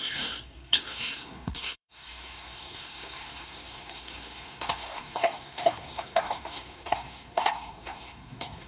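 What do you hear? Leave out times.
Egg omelette sizzling in oil on a hot tawa, with a steel spoon scraping and clicking against the griddle as the egg is worked.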